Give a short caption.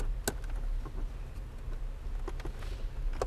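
Small plastic clicks and rustling as crimp-on T-tap wire connectors and wiring are handled and pushed together.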